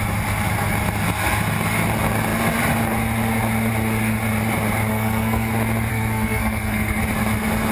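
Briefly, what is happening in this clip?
Suzuki RG500's two-stroke square-four engine running hard under load on a racing lap, its pitch dropping and climbing again a few times, heard from a camera behind the fairing with wind rush.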